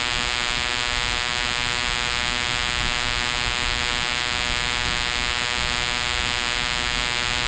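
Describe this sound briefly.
Steady, faint drone of a 1955 Cessna 180's piston engine and propeller, made of many even tones. It holds constant, with no change in pitch or level.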